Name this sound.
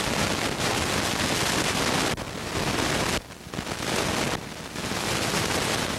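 hiss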